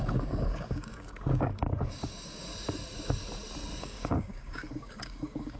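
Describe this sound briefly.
Scuba diver breathing through a regulator underwater: four breaths, each a hiss on the inhalation with a rumble of exhaled bubbles, with quieter stretches between them.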